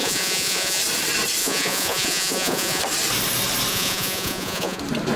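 A chef's knife cutting tomatoes on a plastic cutting board: scattered sharp knocks of the blade on the board, several in quick succession near the end, over a steady background hiss.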